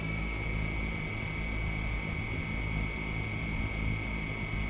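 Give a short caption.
DJI Phantom 2 quadcopter's four T-Motor MN2214 brushless motors and propellers, close to the drone-mounted camera. The motors start up suddenly and spin at idle with a steady whine.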